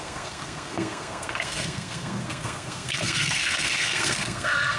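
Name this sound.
boiling curry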